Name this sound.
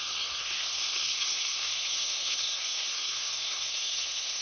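frying food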